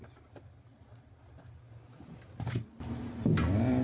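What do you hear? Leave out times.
Light clicks and knocks of hands handling the plastic case of an electric fence energizer, taken apart on a bench.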